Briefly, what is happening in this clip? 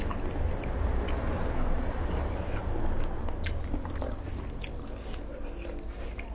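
Close-up eating sounds: crunching bites and chewing.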